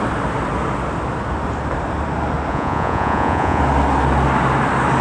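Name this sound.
traffic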